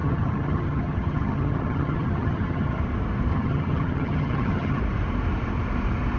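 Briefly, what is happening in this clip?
Car interior noise while driving.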